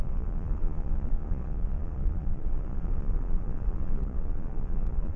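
Steady road noise inside a Renault Mégane 1.5 dCi driving on a wet road: a heavy low rumble with tyre hiss from the water on the tarmac. The diesel engine itself is barely heard.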